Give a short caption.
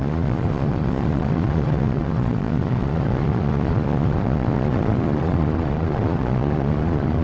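Steady, loud machinery rumble and hiss inside a car ferry's enclosed vehicle deck while the ship is still under way, coming alongside its berth.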